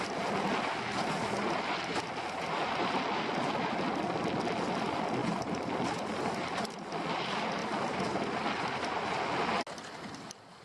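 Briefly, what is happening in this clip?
Small dinghy's outboard motor running under way, mixed with wind on the microphone and water rushing past the hull.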